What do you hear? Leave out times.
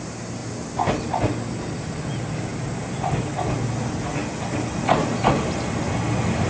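Electric train pulling in at low speed, its wheels knocking over rail joints and points.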